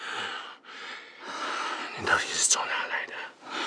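Men breathing heavily in a run of breathy gasps, about one a second, with a brief low voiced moan about halfway through.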